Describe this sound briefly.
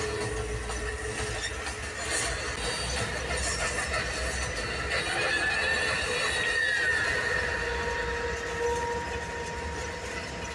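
Bus engine running and road rumble heard from inside the bus cabin while driving along a road.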